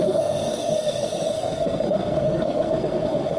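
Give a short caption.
Underwater breathing through a scuba regulator.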